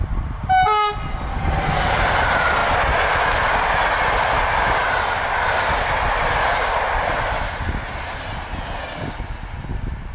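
PKP Intercity electric locomotive gives a short horn blast about half a second in. Then the locomotive and its passenger coaches pass close by with a loud, steady rush of wheels on rails that fades near the end.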